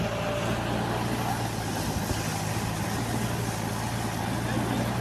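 Heavy earthmoving machine's diesel engine running steadily at an even speed, with no revving.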